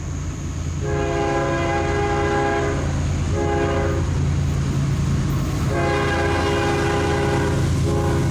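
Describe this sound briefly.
Air horns of three diesel-electric GE locomotives leading a fast intermodal freight train, sounding a series of long and short blasts as the train approaches.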